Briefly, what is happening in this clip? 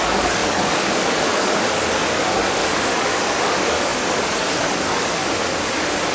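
Steady, even rushing hiss of water, heard through a camera submerged in a swimming pool.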